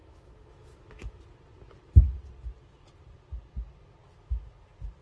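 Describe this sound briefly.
Handling noise from oracle cards being moved and set down on a surface: a string of soft low thumps and light taps.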